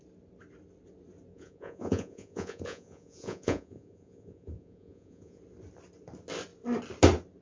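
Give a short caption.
Air Jordan 13 sneakers stepping and shifting on a hard floor: a loose series of soft thuds and rubber-sole scuffs.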